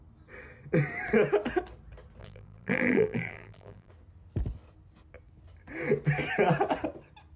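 A young man laughing hard in three breathless outbursts, with a couple of dull thumps in between.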